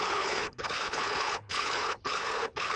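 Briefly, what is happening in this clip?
Cordless drill driving a hole saw through the van's sheet-steel floor, the teeth grinding loudly in the metal, with many brief stops and starts of the trigger.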